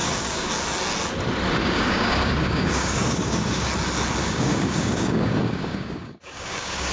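Boat's engine running with wind buffeting the microphone and water rushing in the wake. The sound drops out abruptly for an instant about six seconds in.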